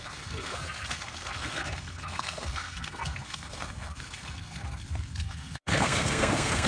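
Feet and legs splashing and wading through shallow water and rice stalks in a flooded paddy, with many small splashes and crackles. About six seconds in the sound cuts off briefly and comes back as a louder, closer wash of water and rustling.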